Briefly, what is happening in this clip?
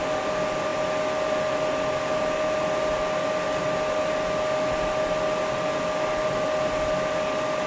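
Cooling fans of a GPU mining rig running steadily: an even whir with a steady mid-pitched whine in it.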